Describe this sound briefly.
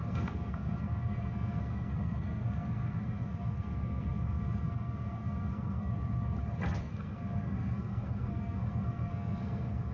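Steady low engine and road rumble inside a moving sleeper coach's cabin.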